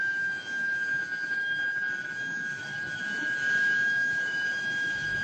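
Steady high-pitched whine from the induction heating coils of a steel billet reheating line, over a low uneven rumble from the roller-conveyor drive motors.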